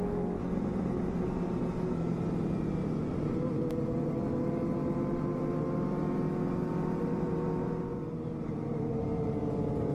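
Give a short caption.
Kawasaki ZX-25R's 250 cc inline-four engine running under way, heard from on board over low wind rumble.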